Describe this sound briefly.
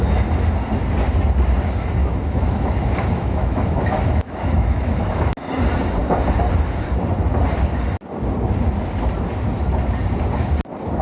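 Pakistan Railways passenger train running through the mountains, heard from aboard a moving coach: a steady loud rumble of coaches and wheels on the track. The sound drops out for an instant several times.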